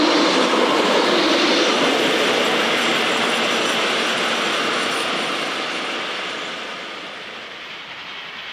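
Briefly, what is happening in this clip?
Steam-hauled train of 141.R 1244 passing close by, wheels clattering over the rail joints.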